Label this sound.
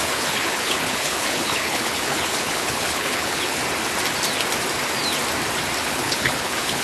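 rain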